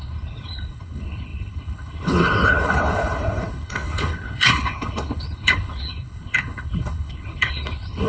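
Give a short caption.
Small metal clicks and taps of a drain bolt being threaded back into a scooter's gear case and snugged with a 10 mm socket.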